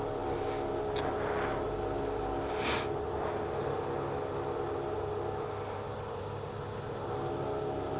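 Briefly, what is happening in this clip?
Petrol pump dispenser humming steadily while it pumps fuel into a motorcycle's tank.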